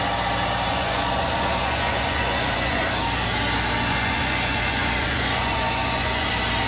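Conair Euro 1600 handheld hair dryer blowing steadily on a gelatin-coated mohawk, a loud even rush of air, with a steady low hum underneath.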